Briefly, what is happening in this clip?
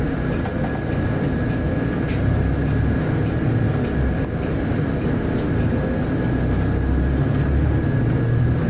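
Cabin noise inside a Volvo B8RLE city bus: the diesel engine runs under steady road noise. A thin steady whine runs throughout, and a few sharp clicks or rattles come through.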